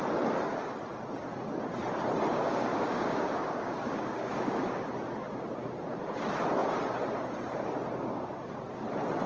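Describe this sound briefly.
Small Lake Michigan waves washing onto a sandy beach.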